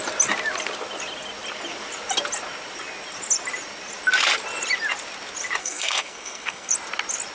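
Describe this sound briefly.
African wild dog pack twittering in short high chirps while mobbing a waterbuck, with a few sharp knocks scattered through.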